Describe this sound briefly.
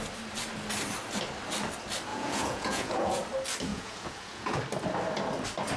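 Wooden spoon stirring and scraping chopped vegetables in a large stainless steel stockpot, a rapid run of irregular scrapes and knocks against the pot.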